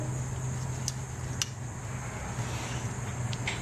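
Steady low hum in the background with a few faint, light clicks as the small metal carburetor parts are turned over in gloved hands.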